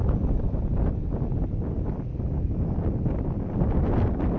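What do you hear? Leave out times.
Wind buffeting an outdoor microphone.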